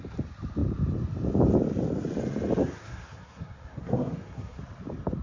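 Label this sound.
wind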